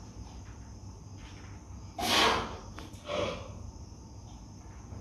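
A lifter's two forceful breaths under a heavy barbell back squat, a loud one about two seconds in and a shorter one about a second later, as he drives the bar up out of the hole.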